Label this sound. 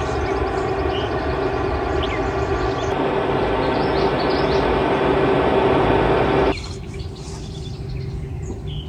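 air conditioner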